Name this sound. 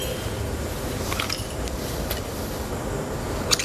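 metal tools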